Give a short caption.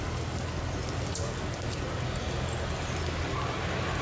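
Steady outdoor background noise with a low hum underneath and a few faint scattered ticks.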